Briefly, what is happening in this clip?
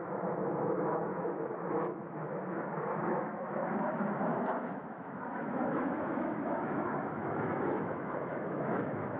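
Loud jet engine noise from a Sukhoi jet flying overhead: a continuous dense rumble that swells and eases as it passes.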